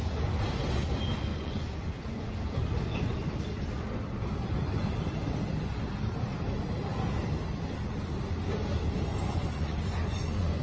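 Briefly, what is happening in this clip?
Union Pacific freight train's double-stack container well cars rolling past, a steady loud rumble of steel wheels on rail, with a few brief high wheel squeals.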